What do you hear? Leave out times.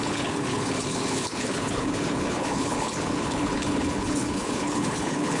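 Motor-driven roller sugarcane crusher running with a steady hum while cane stalks are fed between its grooved steel rollers and crushed.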